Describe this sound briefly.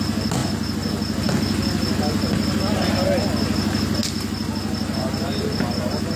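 A volleyball being struck by hand during a rally.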